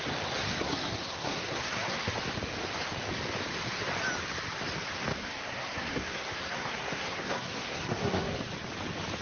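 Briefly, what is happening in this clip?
A car driving through deep floodwater, water rushing and spraying along its side, with wind buffeting the microphone.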